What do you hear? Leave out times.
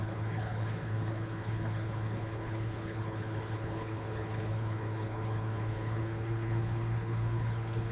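Outboard motor of an aluminium coaching launch running steadily, heard from aboard the launch.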